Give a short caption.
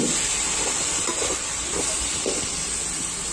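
Chicken pieces sizzling in hot mustard oil in a metal kadhai, a steady frying hiss.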